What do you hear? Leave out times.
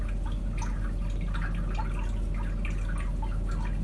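Aquarium water trickling and dripping as a steady patter of tiny pops, over a constant low hum.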